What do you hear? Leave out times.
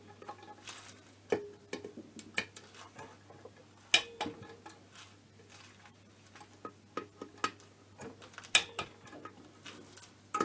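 Torque wrench ratcheting in short runs of clicks as the aluminium crankcase bolts of a scooter engine are tightened to 13 N·m.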